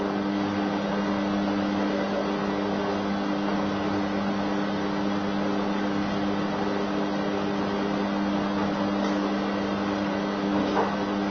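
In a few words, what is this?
electrical hum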